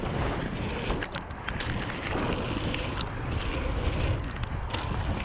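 Wind buffeting an action camera's microphone as a Nukeproof mountain bike rolls fast down a dirt jump line, a steady rush with knobby tyres rumbling on the hardpacked dirt and a few light rattles from the bike.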